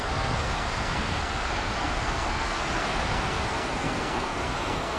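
Steady wind buffeting the microphone, a continuous low rumble, with the wash of the sea on the reef underneath.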